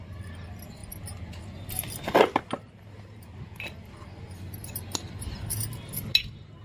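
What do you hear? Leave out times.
Miniature stainless-steel kitchen utensils, a small grater among them, clinking and tapping as they are handled and set down on concrete: scattered light clicks.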